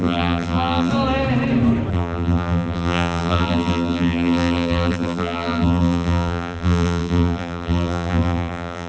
courtyard between the races, jazz band
the city, the country & me: may 5, 2013
5 May 2013, 16:30